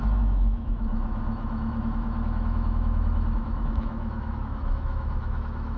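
Detroit Diesel 4-71 two-stroke inline-four diesel engine, freshly started and running at a steady idle. It is loudest in the first second, then settles to an even run.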